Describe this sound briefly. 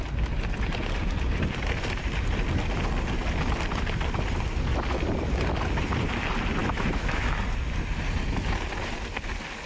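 Specialized Stumpjumper mountain bike ridden fast down a dirt singletrack: wind buffeting the handlebar camera's microphone, over tyre noise on the dirt and constant chatter and rattling from the bike.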